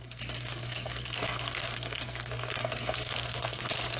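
Vegetable-and-vermicelli egg batter sizzling and crackling as it hits hot oil in a carbon steel wok, the crackle growing louder a little under half a second in as more batter lands.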